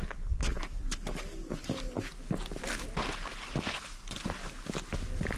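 Footsteps on bare sandstone with grit underfoot: an irregular run of light scuffs and taps as a person walks across the rock.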